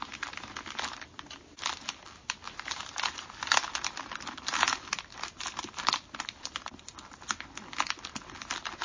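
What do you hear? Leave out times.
Wrapping paper crinkling and rustling in irregular bursts as it is folded and creased around a gift box.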